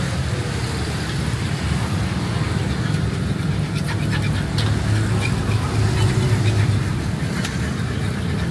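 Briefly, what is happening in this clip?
Street ambience: a steady low rumble of road traffic, with indistinct voices in the background.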